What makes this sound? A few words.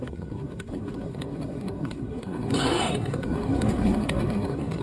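wind noise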